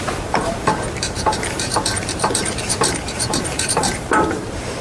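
Footsteps on sandy ground at a walking pace, about two steps a second, then a single sharp knock about four seconds in as a hand meets the sawmill's metal head.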